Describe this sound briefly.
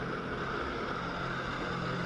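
Personal watercraft engine running steadily at high power close by, driving its jet pump to feed water up the hose to a flyboard.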